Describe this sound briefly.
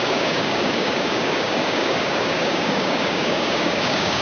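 Waterfall pouring, a steady loud rush of falling water with no breaks.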